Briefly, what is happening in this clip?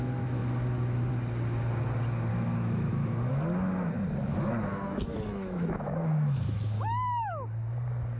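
Stand-up jet ski engine running under way, its pitch rising and falling several times as the throttle is worked, over the hiss of water spray and wind.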